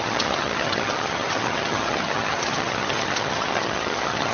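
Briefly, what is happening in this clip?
Steady heavy rain, with sharp individual drop ticks now and then.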